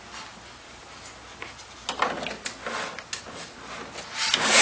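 A power cord's plug scraping and rubbing against the printer's rear panel as it is pushed into the rear power socket. A few light scrapes come about two seconds in, and a louder rubbing builds near the end.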